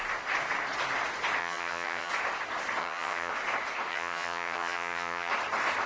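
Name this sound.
audience applause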